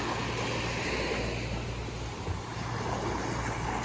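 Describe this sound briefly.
Small waves washing up and foaming on a sandy shore, a steady surf hiss, with a low wind rumble on the microphone.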